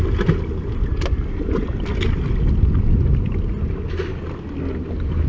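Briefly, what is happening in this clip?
Wind rumbling on the microphone over small waves lapping against shoreline rocks, steady throughout with faint scattered ticks.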